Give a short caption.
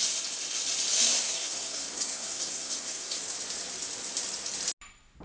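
Shower running.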